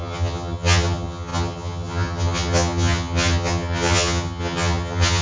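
Fast repetitions of an explosive one-arm chest press against a door-anchored resistance band: a quick sharp hissing swish with each push, coming faster, about two or three a second, before stopping near the end, over a steady low hum.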